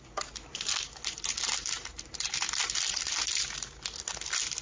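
Small blind-bag toy wrapper crinkling as fingers work it open, a quick, irregular run of crackling rustles that is busiest in the middle.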